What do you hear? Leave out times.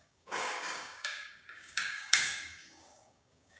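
Short, scratchy rustling and scraping noises from stiff electrical wires being bent and twisted together by hand at a switch box, about half a dozen sudden bursts with quiet gaps between.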